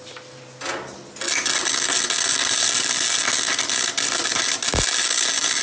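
Wire-feed (MIG-style) welder arc crackling as it welds a sheet-metal fender joint: a short burst about half a second in, then a steady crackle for about four and a half seconds that cuts off suddenly.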